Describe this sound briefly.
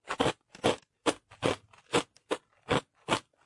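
Crushed white ice being chewed and crunched between the teeth, picked up close by a clip-on microphone: a quick run of sharp crunches with brief pauses.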